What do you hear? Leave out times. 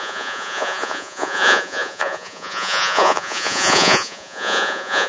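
A person breathing hard and sniffing close to the microphone, each breath a soft rush of noise.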